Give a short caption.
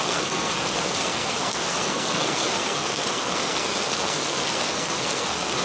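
Steady rain: an even hiss of many fine drops, unchanging throughout.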